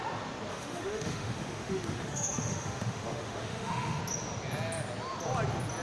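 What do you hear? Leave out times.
Basketball being dribbled on a hardwood court during live play, with repeated thuds.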